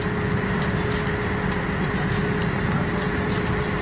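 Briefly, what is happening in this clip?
A ferry boat's engine running steadily under way: a constant low drone with a steady hum, mixed with the rushing noise of the propeller wash churning the wake.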